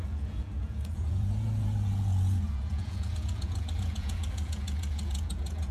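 A car engine running close by, swelling briefly about one and a half seconds in, then settling back, with a fast, even light ticking joining it about halfway through.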